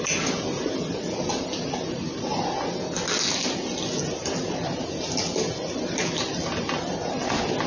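Eating sounds of crunchy fried chicken: the crisp coating crackling as pieces are torn off by hand and bitten, with chewing and mouth clicks in between. There are scattered short sharp crackles, a longer rustling crunch about three seconds in, and a few louder clicks near the end.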